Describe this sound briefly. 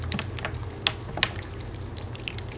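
Maltese dogs crunching and chewing hard homemade sweet-potato dog cookies: irregular sharp crunches and clicks, scattered unevenly, over a steady low hum.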